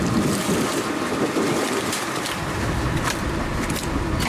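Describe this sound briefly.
Wind buffeting the microphone over steady sea and boat noise on a small open fishing boat.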